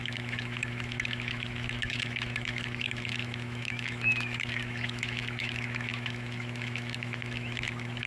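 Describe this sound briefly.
Birds at a feeder keep up steady chirping and chattering over a constant low electrical hum.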